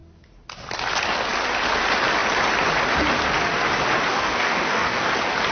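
Concert audience bursting into applause about a second in, after a brief hush following the last note of the string piece; the clapping then goes on steadily.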